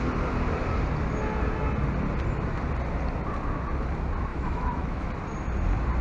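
Steady outdoor background noise, a low even rumble of wind on the microphone with street ambience.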